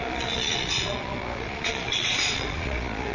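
Dishes and cutlery clinking in three short clusters of sharp clatters, over a steady background of murmuring voices.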